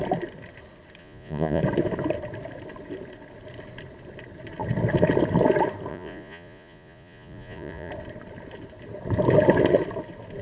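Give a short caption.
Scuba diver breathing through a regulator underwater.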